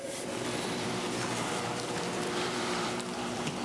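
A steady motor-like hum with several low held tones. It sets in about half a second in and runs until just before the end.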